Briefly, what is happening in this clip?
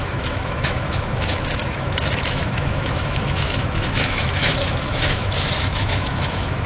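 Plastic packaging and foam wrap crinkling and crackling in irregular bursts as they are handled, over a steady low hum.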